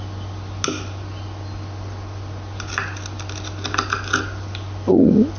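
Metal teaspoon cracking the hard caramelized sugar crust of a crème brûlée: a single sharp tap about half a second in, then a run of small crisp cracks and crunches as the spoon breaks through the caramel.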